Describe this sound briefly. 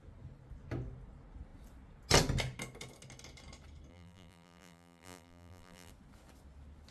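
Steel manhole cover being worked loose and lifted with lifting keys.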